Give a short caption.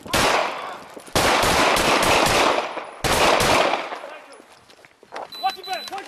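Gunfire in rapid volleys.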